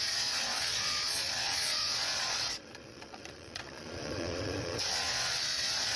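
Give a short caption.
Small electric bench motor with a spinning sanding disc grinding the rim of a plastic dinner plate, a steady high, hissing grind over the motor's hum.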